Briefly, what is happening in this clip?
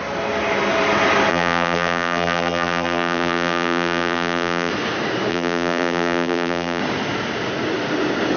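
SNCF BB 27000 electric locomotive hauling a rail-motorway freight train of semi-trailers on low-floor wagons past the track side.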